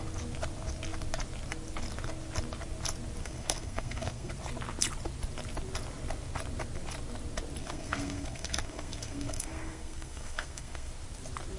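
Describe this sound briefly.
Close-miked chewing of a dense, fudgy brownie muffin, with many small wet mouth clicks.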